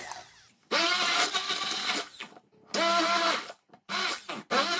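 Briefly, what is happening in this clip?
Electric immersion blender pulsed in about five short bursts in a bowl of milk and fruit chunks, its motor pitch rising as each burst starts and dropping as it stops.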